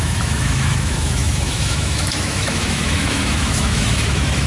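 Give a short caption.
A cleaver chopping meat at a street food stall.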